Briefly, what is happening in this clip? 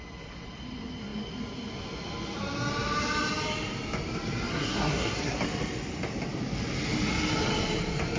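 ÖBB Cityjet (Siemens Desiro ML) electric multiple unit passing along a station platform: a rolling rumble with several whining tones that rise and fall.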